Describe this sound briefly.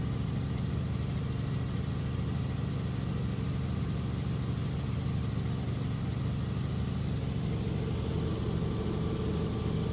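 Helicopter in flight heard from inside the cabin: a loud, steady drone of engine and rotor that does not change.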